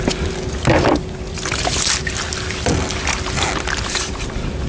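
Knocks and thumps on a yacht's deck, the loudest about a second in and a few smaller ones after, over a low steady rumble.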